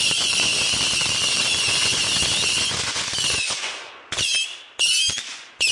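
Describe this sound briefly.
Saturn missile batteries firing hundreds of small whistling rockets in rapid succession. The whistles merge into one continuous shrill whistle, peppered with pops.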